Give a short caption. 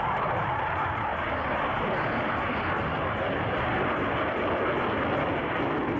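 Panavia Tornado ADV jet with its twin RB199 engines in afterburner as it flies past and climbs away: a steady, loud rushing jet noise.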